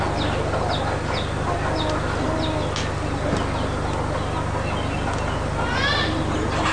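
Birds chirping in short, high, falling notes, quick and repeated at first and then sparser, with a longer call about five and a half seconds in, over a steady low hum.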